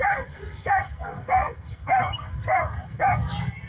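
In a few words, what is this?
meerkat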